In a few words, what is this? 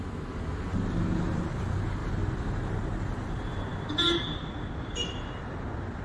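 traffic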